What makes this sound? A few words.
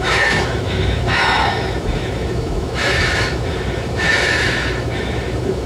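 breathing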